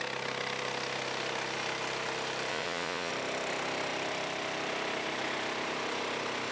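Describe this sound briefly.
Volvo BL61 backhoe loader's diesel engine idling steadily.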